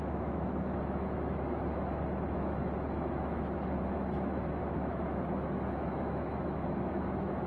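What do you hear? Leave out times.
Steady cabin noise of an airliner in cruise flight: an even rush of engines and airflow heard from a window seat.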